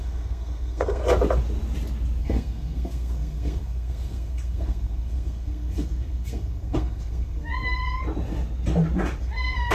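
Domestic cat meowing twice near the end, short high calls about two seconds apart. A single thump about half a second in is the loudest sound.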